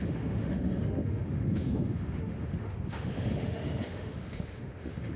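Freight train cars rolling past close by: a steady rumble of steel wheels on the rails.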